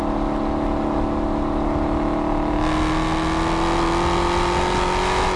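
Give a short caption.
Supercharged 6.2-litre V8 of a six-speed manual Dodge Challenger Hellcat running hard at track speed, heard from inside the car.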